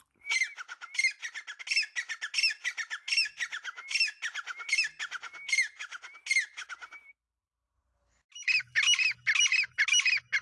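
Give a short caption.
Grey francolin (teetar) calling loudly in three long bouts of rapidly repeated, high-pitched notes, with short pauses between the bouts.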